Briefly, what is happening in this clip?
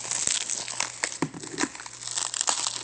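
Clear plastic shrink-wrap film crinkling as hands peel and crumple it off a small puzzle cube: a dense, continuous run of sharp crackles.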